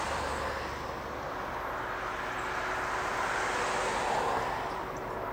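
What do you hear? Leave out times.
Two diesel locomotives of a heavy freight train approaching while pulling hard, heard as a distant rushing roar that swells and fades in slow waves.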